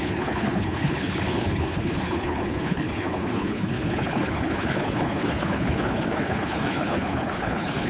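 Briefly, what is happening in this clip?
Union Pacific mixed freight train's tank cars and boxcars rolling past quickly, wheels clattering over the rail joints and crossing in a steady, loud rush of wheel and car noise.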